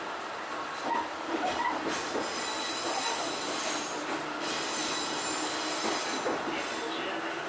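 Fukui Railway 200 series electric railcar running along the line, heard from inside the car, with short wheel squeals about a half and one and a half seconds in. A steady low tone comes in near the end.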